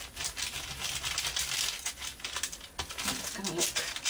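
A paper wipe rubbed back and forth over glued layers of paper, pressing them flat and wiping off surplus glue: a run of quick, uneven, scratchy rubbing strokes.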